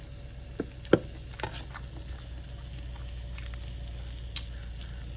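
Shrimp frying in a pan with a soft sizzle, stirred, with a few sharp knocks of a utensil against the pan, the loudest about a second in.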